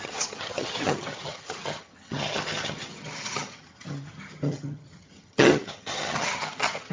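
Plastic parts tray and cardboard box being handled: crackling plastic, rustling and light knocks, with one louder knock about five seconds in as the tray is set down on the table.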